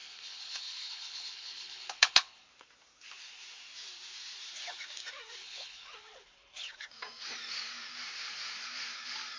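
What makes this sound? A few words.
electric drill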